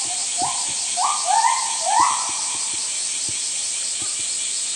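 Steady high buzzing of summer insects, most likely cicadas. Several short rising calls come over it in the first half, the loudest about two seconds in.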